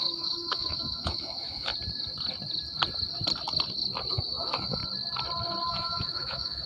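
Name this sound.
insects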